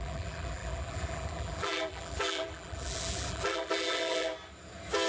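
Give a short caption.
Ferromex SD70ACe diesel locomotive's Nathan K5LLA horn.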